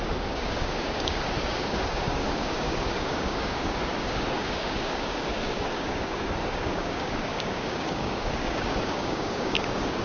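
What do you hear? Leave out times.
Steady wash of small waves breaking on a shallow shore, mixed with wind noise on the microphone.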